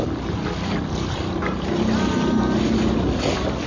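A small fishing boat's motor running steadily under way, with wind buffeting the microphone and water noise.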